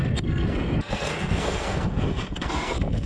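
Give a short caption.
Wind buffeting the microphone, with scattered clicks and knocks from handling.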